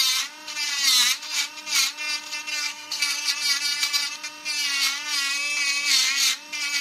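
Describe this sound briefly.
Mini rotary engraving pen running with a steady whine, its fine bit grinding into a wooden knife handle in short, irregular scratchy bursts.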